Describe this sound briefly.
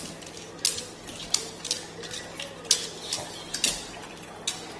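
Irregular sharp clicks and taps, about a dozen in all.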